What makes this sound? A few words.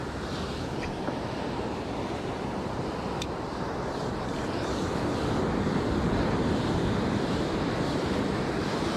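ocean surf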